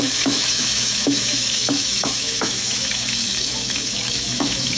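Onion, garlic and pork pieces sizzling in hot oil in a nonstick wok, with a steady hiss, while a spatula stirs them and knocks against the pan about seven times.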